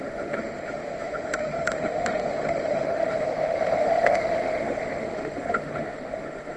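Steady rushing road and wind noise of a bicycle ride picked up by a bike-mounted action camera, with scattered light clicks; it swells about halfway through and then eases off.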